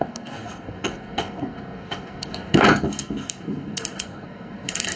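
Small clicks and taps of metal and plastic parts as a multiplier fishing reel is handled and taken apart on a workbench, with one louder knock about three seconds in and a scratchy rustle of parts rubbing near the end.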